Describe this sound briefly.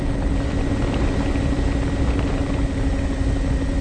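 Twin electric motors and propellers of a MyTwinDream FPV plane in cruise, heard from its onboard camera. A steady hum runs with a low rush of wind over the microphone.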